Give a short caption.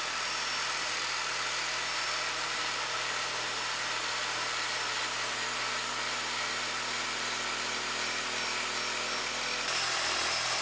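Corded reciprocating saw running steadily as its blade cuts through an old iron pipe.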